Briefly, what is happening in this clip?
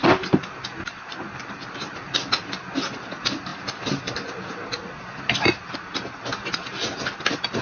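Two people eating at a table: steady chewing and small mouth clicks, with a few brief louder knocks of tableware.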